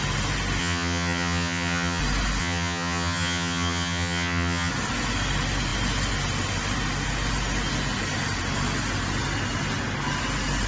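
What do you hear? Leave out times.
Shoe-making chiller machine running.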